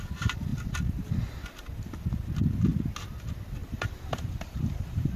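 Hollow concrete blocks being set and worked into wet mortar: scraping and shuffling with about six sharp clicks and knocks of block on block, over a low rumble.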